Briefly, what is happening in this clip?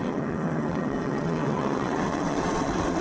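A 1/10-scale RC crawler's 540-size brushed electric motor and drivetrain whining steadily while its tyres push through muddy water, splashing.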